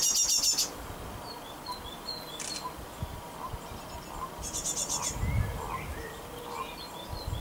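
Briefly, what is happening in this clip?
Great tits calling.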